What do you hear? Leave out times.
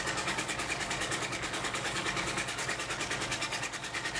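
1916 Waterloo steam traction engine running with a steady, rapid rhythmic beat, and a few brief voices in the background.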